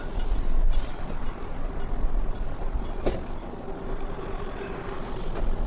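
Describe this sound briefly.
Wind buffeting the microphone, a low rumble that rises and falls in gusts.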